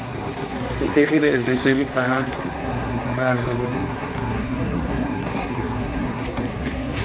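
Diesel pump running while a truck's fuel tank is filled, a steady low hum.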